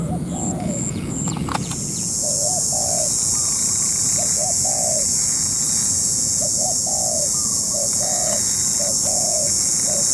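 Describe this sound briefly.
Spotted dove cooing over and over, short soft notes in pairs and phrases, over a steady high hiss.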